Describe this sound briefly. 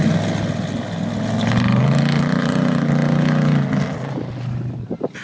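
Off-road race truck engine running hard as the truck drives past close by, its pitch rising and falling as it revs.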